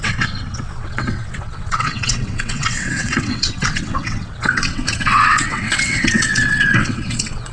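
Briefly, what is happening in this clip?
Eating by hand: fingers mixing rice and curry on plates, with wet smacking and chewing clicks scattered throughout.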